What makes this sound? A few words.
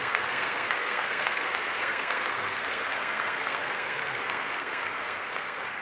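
applause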